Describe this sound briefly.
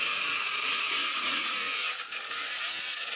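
Dirt bike engine revving up and down over rough trail close to the microphone.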